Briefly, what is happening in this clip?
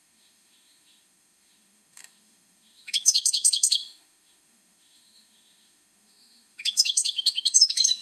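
European goldfinch singing.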